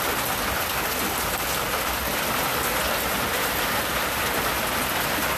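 Rain falling steadily, an even, unbroken hiss of drops.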